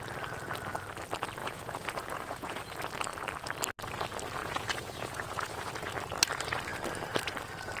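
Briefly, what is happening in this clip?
A large pot of meat and vegetable stew at a hard rolling boil, bubbling and popping steadily, with four very brief dropouts.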